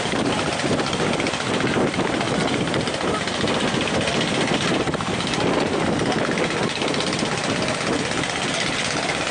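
Engines of outrigger fishing boats running hard at speed through rough water, a steady, fast pulsing.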